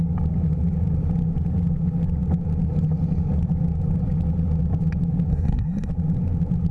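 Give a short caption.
Steady low rumble of wind and road vibration on a bicycle-mounted camera while riding, with city traffic mixed in.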